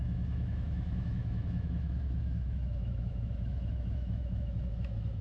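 Harley-Davidson Road Glide's V-twin engine running steadily on the road, a continuous low rumble mixed with wind and road noise.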